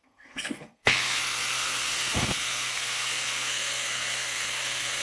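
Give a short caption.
Power grinder with an abrasive cut-off disc cutting through a small steel screw, throwing sparks.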